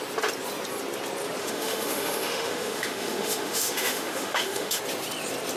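Eating rice and sambar by hand from a paper-lined steel plate: quiet handling of the food with a few sharp clicks and clinks of metal against the plate.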